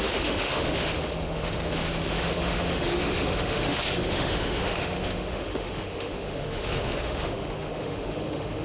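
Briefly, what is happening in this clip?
Four-wheel-drive vehicle crawling along a rough, rocky dirt trail: the engine runs steadily under tyre and suspension noise, with several sharp knocks and rattles as it goes over bumps.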